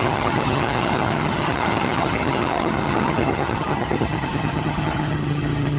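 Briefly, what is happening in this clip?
Passenger train passing close by, its carriage wheels rumbling and clattering steadily over the rails.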